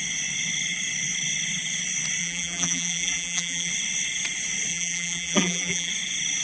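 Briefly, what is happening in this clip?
Steady chorus of insects such as crickets, several high chirring bands held evenly throughout.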